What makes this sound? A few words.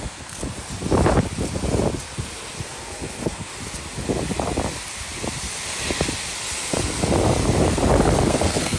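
wind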